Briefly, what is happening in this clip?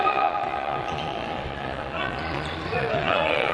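A handball bouncing and being dribbled on a wooden sports-hall floor, with players' and spectators' voices throughout, all echoing in a large hall.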